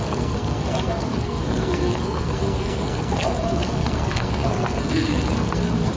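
Pho broth boiling in a stainless steel pot while rice noodles are stirred through it with tongs, with a few faint clicks.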